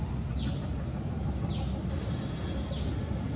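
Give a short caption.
Outdoor ambience.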